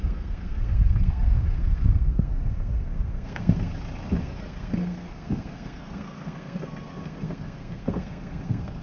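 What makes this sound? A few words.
car engine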